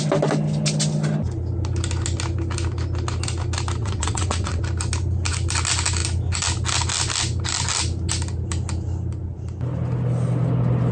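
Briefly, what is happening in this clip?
Scattered sharp clicks and knocks of hand-worked metal and plastic parts on a wooden workbench: first a screwdriver against a cordless angle grinder's head, later small plastic containers and a metal nut being set down and handled.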